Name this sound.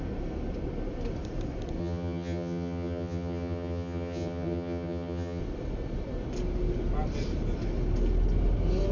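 bus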